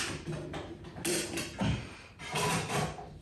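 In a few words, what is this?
DVD case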